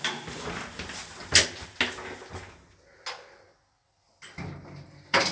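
The doors of an old 1968 passenger lift being worked by hand: a run of sharp clunks and latch clacks with rattling between them. The loudest knocks come about one and a half seconds in and again near the end, with a brief drop to near silence in between.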